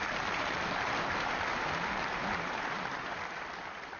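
Concert audience applauding, breaking out all at once as the final piano chord dies away. The applause is loudest about half a second in and then slowly thins.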